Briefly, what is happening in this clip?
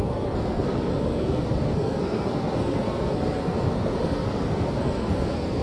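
Surf washing on the beach, mixed with wind rumbling on the microphone.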